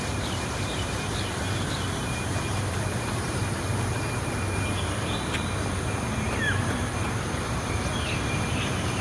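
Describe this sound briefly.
Outdoor park ambience.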